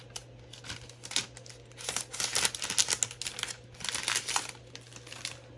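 Thin protective wrap being peeled off a new tablet by hand, a run of rustling and crinkling, mostly from about one and a half seconds in until near the end.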